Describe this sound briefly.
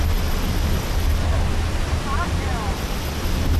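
Wind rumbling on a helmet camera microphone, with a dirt bike engine faintly in the background.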